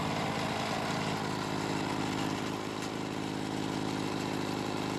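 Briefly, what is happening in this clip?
The two-stroke engine of an early-1950s Jacobsen Lawn Queen reel mower runs steadily on pre-mix fuel during its first start after being rescued from scrap.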